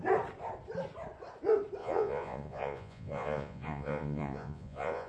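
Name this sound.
dog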